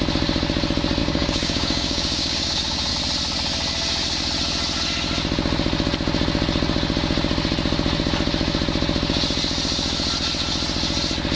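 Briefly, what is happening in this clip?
Engine-driven table circular saw ripping coconut wood: the engine runs steadily throughout, while the blade's high cutting hiss rises and falls over several passes of the plank through the blade.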